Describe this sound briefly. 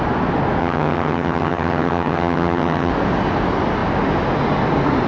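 Steady, even engine noise with a faint whine over it.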